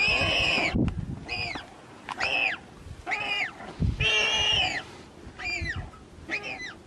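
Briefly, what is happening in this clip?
Warthog giving distress squeals while a lioness holds it by the neck.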